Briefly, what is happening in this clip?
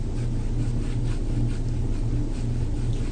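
Gua sha scraping tool drawn over and over across the skin of the back in short rasping strokes, over a steady low hum.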